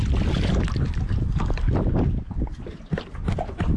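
Wind buffeting the microphone, with water splashing as a hooked fish thrashes at the surface beside a boat's hull. The wind drops about two and a half seconds in, leaving short, sharp splashes.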